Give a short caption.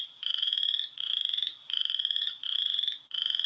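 Western chorus frog calling: short trills that each rise a little in pitch.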